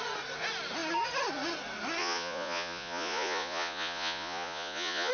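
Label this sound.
RC car engine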